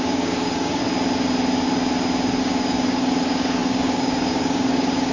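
Cessna 172 Skyhawk's piston engine and propeller droning steadily in flight, heard inside the cockpit. A faint steady high-pitched tone sits above the drone.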